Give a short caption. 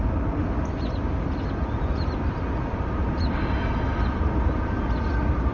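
Small birds chirping, many short high chirps scattered throughout, over a steady low rumble from a distant freight train approaching on the line.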